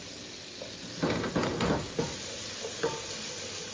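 Minced meat sizzling in garlic and oil in a frying pan while it is stirred with a wooden spoon: a steady sizzle, a quick run of spoon knocks and scrapes against the pan from about a second in, and one sharper knock with a brief ring near the three-second mark.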